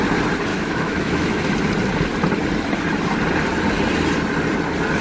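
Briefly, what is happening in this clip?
Steady road noise and engine drone inside a pickup truck's cab cruising at highway speed, about 60 mph.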